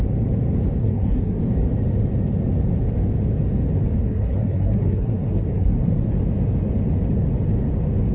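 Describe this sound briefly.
Airbus A320 jet engines heard from inside the passenger cabin, spooling up.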